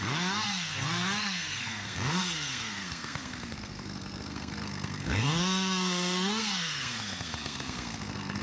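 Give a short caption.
Two-stroke chainsaw limbing a felled birch.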